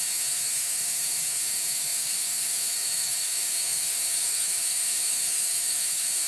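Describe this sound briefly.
Steady hiss of compressed air venting from the air bearings of an air-bearing 3D printer gantry. Underneath it are a low hum and a faint whine as the carriage creeps along its ball screw.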